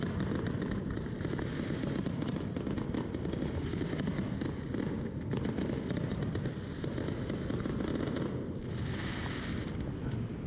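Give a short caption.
Aerial fireworks display: many shells bursting and crackling in a rapid, dense stream over a steady low rumble.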